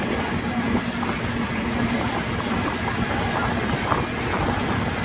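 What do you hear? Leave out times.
Steady running noise of the Harbour Hopper amphibious tour vehicle, heard from aboard, with faint voices in the background.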